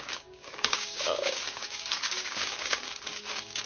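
Clear plastic zip-top bag of wax samples crinkling as a hand rummages inside it, a dense run of small crackles.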